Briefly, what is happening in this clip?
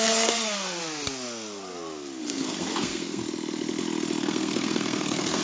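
Stihl MS 250 two-stroke chainsaw cutting into the base of a sengon trunk.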